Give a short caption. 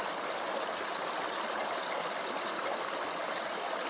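Running water of a babbling stream, flowing steadily without change.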